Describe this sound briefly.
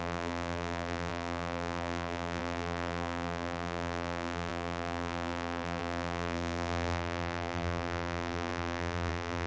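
Rushing river rapids, a steady wash of white water.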